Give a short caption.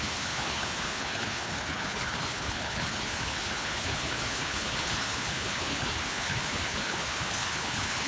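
Steady rushing noise of heavy storm rain and churning floodwater as a city transit bus wades through a flooded street, pushing a wake.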